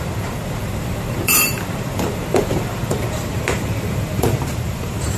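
Kitchenware being handled on a tiled counter: one sharp, ringing clink about a second in, then three or four lighter knocks as a blender jar, a glass and plastic containers are set down and moved.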